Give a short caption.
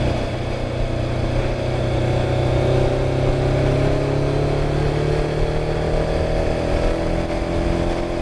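1996 Kawasaki Ninja ZX-11's inline-four engine running under way with wind rush, its pitch rising and falling at cruising pace.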